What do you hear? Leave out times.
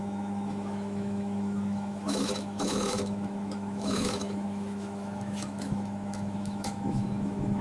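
Industrial sewing machine stitching a fabric strip closed: a steady motor hum.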